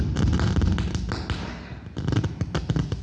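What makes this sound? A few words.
cracks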